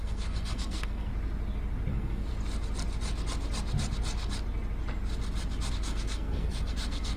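Tomatoes being grated on a stainless steel box grater: runs of quick rasping strokes, about six a second, with short pauses between the runs.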